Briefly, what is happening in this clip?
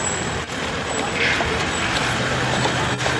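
Outdoor hubbub of indistinct voices mixed with vehicle and traffic noise, over a steady low hum.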